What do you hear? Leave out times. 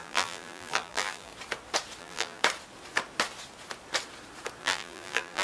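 A deck of tarot cards being shuffled by hand.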